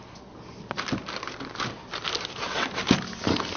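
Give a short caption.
Packing material from a grill's shipping box being handled and pulled away: crinkling and tearing.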